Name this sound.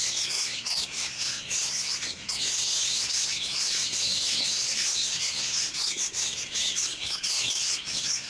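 budgerigar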